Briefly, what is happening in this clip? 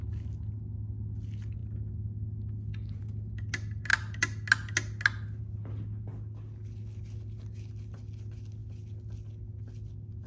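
Sharp metal clicks and taps of a screwdriver and small parts being worked on a chrome-plated Recaro seat hinge's lever mechanism.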